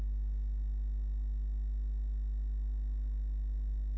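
Steady electrical mains hum, a low drone with a thin buzz above it.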